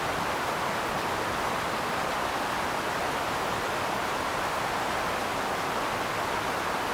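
Steady, even hiss from a microphone lowered down a borehole, with no knocks, taps or other distinct sounds.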